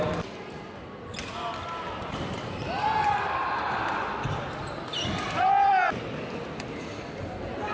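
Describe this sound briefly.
Badminton doubles rally in a large hall: the shuttlecock is struck by rackets again and again in sharp clicks, and sneakers squeak on the court floor, with the hall's echo.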